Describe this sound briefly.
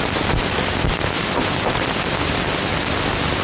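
Steady hiss of an old 1940 film soundtrack.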